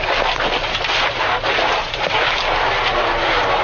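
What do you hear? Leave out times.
Rally car at speed heard from inside the cockpit: the engine runs hard under a steady rush of road noise.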